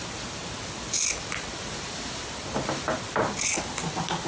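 Scissors snipping small pieces off a stiff felt beak: two quiet, crisp snips, about a second in and again past three and a half seconds, with a few small clicks between.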